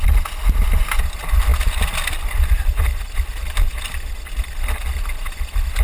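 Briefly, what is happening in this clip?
Mountain bike riding over rocky scree trail: tyres crunching on loose stones, and the bike and camera rattling and knocking over rocks. A heavy low rumble of jolts and wind sits on the action camera's microphone.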